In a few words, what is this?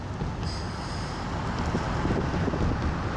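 car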